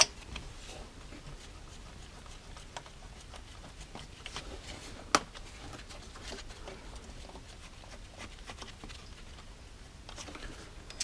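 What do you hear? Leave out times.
Occasional sharp clicks and light knocks of hand tools and parts being handled during engine repair work.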